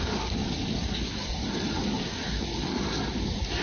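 Steady low hiss and sizzle from a gas grill cooking barbecue-sauced chicken breasts on a grill mat, with wind rumbling on the microphone.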